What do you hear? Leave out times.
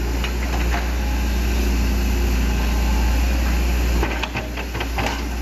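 Hitachi Zaxis 110MF hydraulic excavator's diesel engine running steadily under load while it digs out a ditch, with repeated sharp clanks and knocks from the bucket and arm working the mud.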